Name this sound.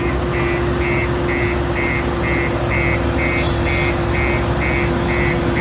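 reversing alarm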